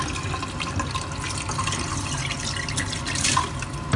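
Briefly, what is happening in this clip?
Water running and splashing in a bathtub as a glazed rabbit water bowl is washed out with a sponge.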